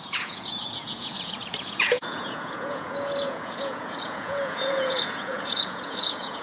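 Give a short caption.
Garden birds singing and chirping, with a lower repeated call in runs through much of the time. The background noise changes abruptly several times.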